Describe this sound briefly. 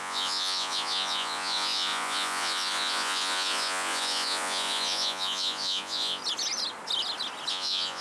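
A flock of house sparrows chirping nonstop, many short chirps overlapping at once, over a steady background rush.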